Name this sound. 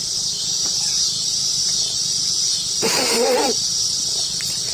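cricket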